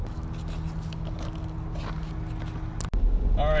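A nearby truck engine idling with a steady hum, with light clicks and scuffs of footsteps on gravel. About three seconds in it cuts abruptly to a louder, low road rumble inside the moving truck's cab.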